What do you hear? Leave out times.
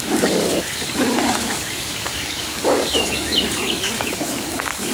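Miniature schnauzer puppies barking in short, irregular bursts as they play.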